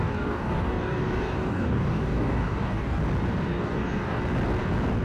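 Suzuki SV650 motorcycle cruising at steady highway speed: heavy wind rush over the microphone with the V-twin engine holding a steady note underneath.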